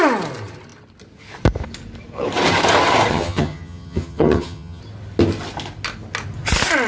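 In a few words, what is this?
power tool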